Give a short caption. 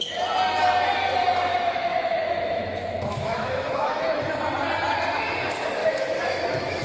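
Volleyball being played in a large echoing hall: sharp slaps of the ball being hit and striking the floor, with a few short, high, steady squeals.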